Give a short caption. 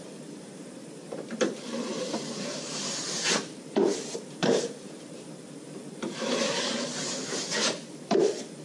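Metal trowel scraping joint compound across plasterboard in long strokes, with repeated sharp clicks and knocks as the blade strikes and scrapes against the hawk, while the final topcoat is skimmed over the drywall joints.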